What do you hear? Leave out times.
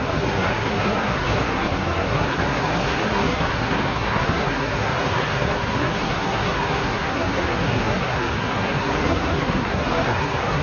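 Steady, loud rush of wind over the microphone of an action camera mounted low on a moving motorcycle at road speed, with the motorcycle's engine and tyre noise underneath.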